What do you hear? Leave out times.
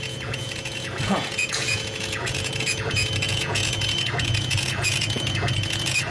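4060 laser engraver rastering text into a wooden board: the laser head shuttles back and forth on its gantry with rapid, irregular clicking, over a steady machine hum.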